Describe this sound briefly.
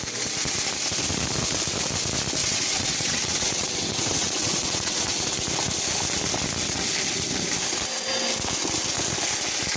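Bissell PowerForce upright vacuum cleaner running on carpet, sucking up a loose mix of glitter, sequins and beads that rattle and crackle up into its clear dust bin over a steady motor whine.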